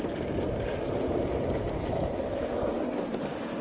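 Longboard skateboard wheels rolling fast over asphalt with a steady rumble, with wind buffeting the microphone underneath.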